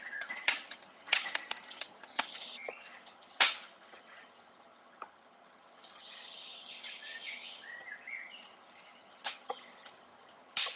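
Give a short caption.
Meat cleaver chopping liver on a wooden cutting board: scattered single chops.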